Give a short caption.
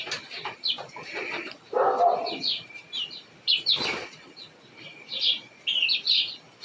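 Young chickens on a night roost peeping: a steady stream of short, high chirps, broken now and then by lower clucking calls.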